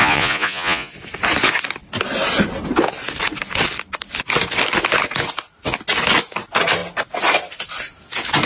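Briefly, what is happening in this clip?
Close-up handling sounds of household items in quick succession: dense clicks, taps, scrapes and crinkling, broken by many short pauses.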